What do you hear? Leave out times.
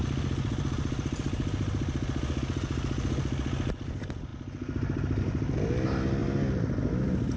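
KTM enduro dirt bike's engine running at low revs close to the microphone, its pitch rising and falling in steps with the throttle as the bike crawls over rock.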